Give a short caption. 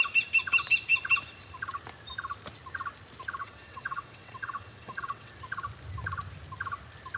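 Birdsong and insects in quiet countryside.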